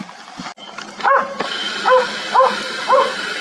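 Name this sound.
dog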